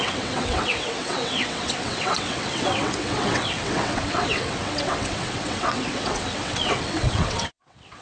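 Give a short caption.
Chickens clucking and chirping in the background, many short high falling chirps one after another.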